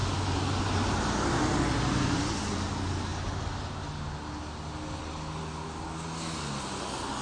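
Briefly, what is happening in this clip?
Street traffic on a wet road.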